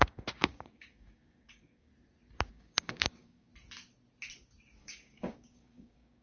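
Scattered sharp clicks and taps at irregular intervals from someone moving about with a handheld camera, a quick cluster at the start and another about two and a half seconds in, then sparser taps.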